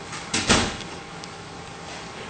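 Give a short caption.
A few brief knocks and scuffs.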